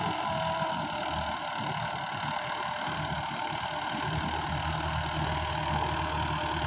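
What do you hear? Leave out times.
Mahindra 555 Power Plus tractor's diesel engine running steadily under load while its PTO-driven rotavator churns the soil.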